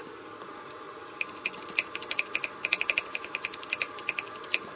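A metal spoon clicking and scraping against a cup in quick, irregular strokes, stirring chopped onion and garlic. The clicks begin about one and a half seconds in and stop shortly before the end.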